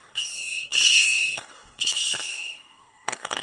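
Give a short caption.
Fireworks going off.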